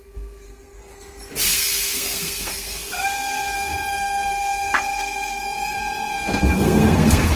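H5 HÉV suburban train car, heard from inside the car: a hiss of air starts about one and a half seconds in, and a steady horn-like tone follows, lasting about four seconds. A loud low rumble and clatter comes near the end.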